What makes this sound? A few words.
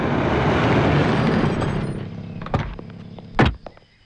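car door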